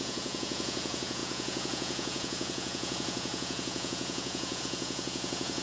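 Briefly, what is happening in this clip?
Sawmill band saw running steadily and cutting through a mahogany log.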